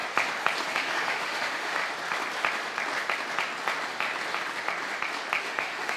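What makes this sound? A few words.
applause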